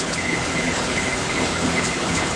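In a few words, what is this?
solar panel installation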